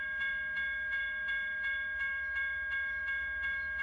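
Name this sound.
crossing bell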